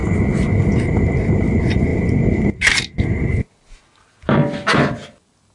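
Old rusty Zippo lighter case and insert being handled: a steady rushing noise for about three and a half seconds with a click near its end, then two loud knocks about half a second apart as the corroded metal pieces are set down on a metal tray.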